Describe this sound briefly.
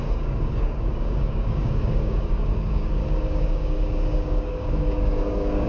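The 1986 Ferrari 328 GTS's 3.2-litre V8 is heard from inside the cabin while driving.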